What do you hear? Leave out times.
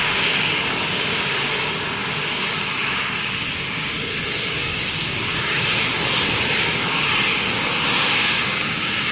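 AV-8B Harrier's Rolls-Royce Pegasus turbofan running at hover power as the jet comes down to land vertically: a steady, loud jet noise with a strong high hiss, swelling slightly now and then.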